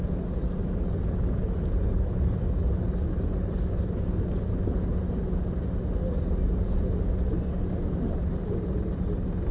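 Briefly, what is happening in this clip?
Steady low rumble of outdoor background noise.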